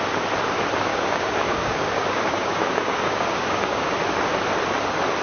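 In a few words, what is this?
cleaver chopping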